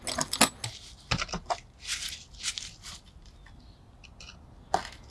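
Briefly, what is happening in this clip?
Workshop handling of a worn, rusty hoof knife on a wooden bench.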